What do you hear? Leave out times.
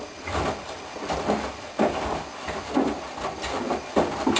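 Candy GrandO Plus front-loading washing machine on its main wash: the drum turns and wet laundry and water slosh and flop against the drum, with the motor running.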